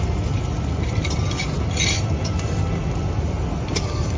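A utensil scraping and clinking against a large metal karai as onions are stirred and fried over a wood fire, with a short scrape about two seconds in and a sharp clink near the end, over a steady low rumble.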